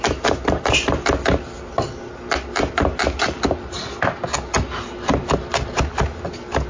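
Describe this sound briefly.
Chef's knife mincing garlic cloves on a wooden cutting board.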